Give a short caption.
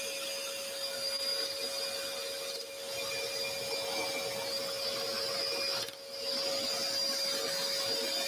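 Dust extractor running steadily with a constant hum and hiss, over a scroll saw cutting tight curves in a wooden bracket.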